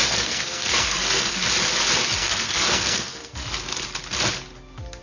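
Plastic bags and food packaging being handled close up, a loud, dense crinkling and rustling that eases off about four and a half seconds in.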